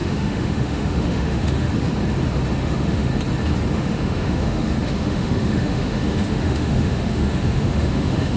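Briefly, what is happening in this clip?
CNC double-disc surface grinder running steadily while grinding knife blades: a loud, even machine noise with a steady hum and a few faint clicks.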